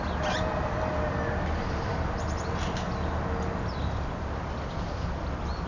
Apterou, Vamvakopoulo, Greece - in front of the apartment
a bit of area ambience in the suburbs of Chania. (sony d50)